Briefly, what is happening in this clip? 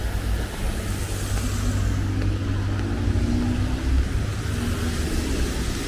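Street traffic on a wet road.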